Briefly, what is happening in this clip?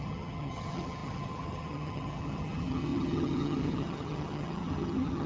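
Mack LE garbage truck's diesel engine running steadily with its hydraulics working.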